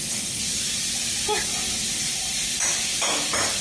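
A shower running: a steady hiss of spraying water. Near the end come four short sharp noises about a third of a second apart.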